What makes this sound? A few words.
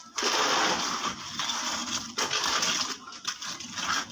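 concrete float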